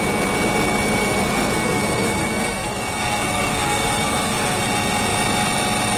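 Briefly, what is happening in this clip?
Helicopter running steadily in flight.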